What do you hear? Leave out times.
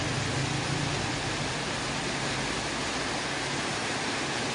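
Heavy rain pouring steadily, a dense even hiss of downpour.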